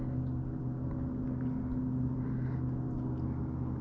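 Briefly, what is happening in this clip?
A steady low motor hum at a constant pitch, unchanging throughout.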